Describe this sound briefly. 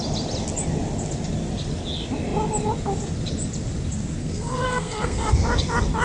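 Hen clucking, faint.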